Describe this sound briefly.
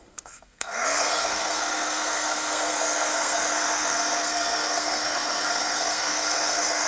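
Handheld craft heat tool blowing hot air over wet watercolour paint to dry it: a steady whir of air with a steady hum.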